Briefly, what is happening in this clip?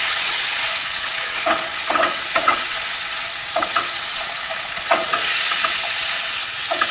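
Sliced onions and carrot sticks sizzling in oil and margarine in a frying pan.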